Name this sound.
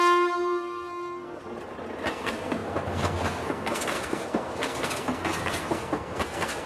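train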